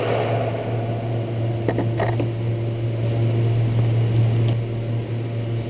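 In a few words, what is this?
pistol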